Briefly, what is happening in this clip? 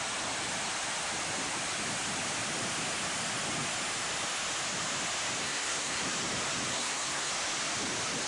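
Steady, loud rushing of a waterfall and the water cascading over rocks below it.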